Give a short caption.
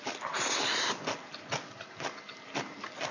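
Close-miked eating: wet chewing and mouth clicks throughout, with four loud slurps of noodles.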